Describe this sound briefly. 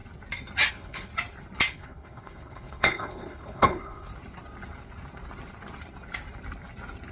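Metal ladle clinking and scraping against a stainless steel saucepan and a ceramic bowl as greens are pushed into a pot of steaming broth and stirred.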